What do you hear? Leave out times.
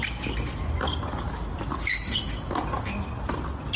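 Tennis ball being struck by rackets and bouncing on a hard court during a rally.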